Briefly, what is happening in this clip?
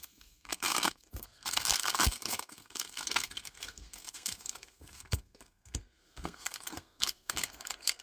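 Plastic wrappers of Panini Mosaic football card packs being torn open and crinkled by hand. The crackly noise comes in stretches broken by short pauses, with a few soft knocks.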